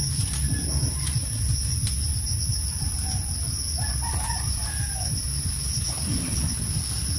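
A rooster crowing faintly around the middle, over a steady high-pitched insect drone and a low rumble.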